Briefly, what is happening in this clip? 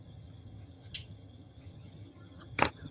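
An insect trilling steadily in a high, rapidly pulsing tone, with a few sharp knocks and clicks.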